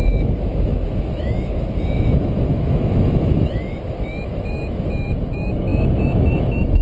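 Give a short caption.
Wind noise on the microphone of a paraglider in flight, with a variometer beeping over it: short high beeps and a couple of quick upward chirps.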